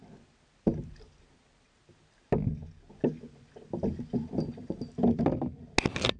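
Irregular hollow thumps and knocks: three spaced thumps, then a quick uneven run of them, with a few sharp clicks near the end.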